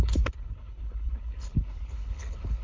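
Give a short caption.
Low rumble of wind and handling on a phone microphone.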